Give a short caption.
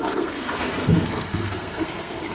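Toilet flushing.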